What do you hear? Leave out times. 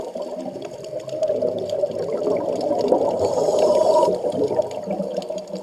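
Underwater sound among scuba divers.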